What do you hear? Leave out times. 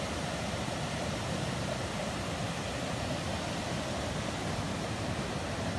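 A torrent of muddy water cascading over boulders below a tall waterfall: a loud, steady rush of water.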